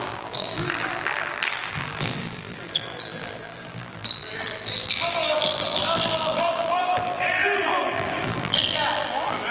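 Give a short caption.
Basketballs bouncing on a hardwood gym floor during a game, the dribbles and impacts mixed with players' shouts and voices throughout.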